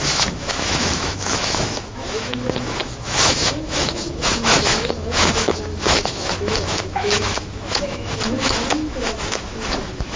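Rustling of a nylon puffer jacket and hands working through dreadlocks: a string of irregular soft scratches and clicks.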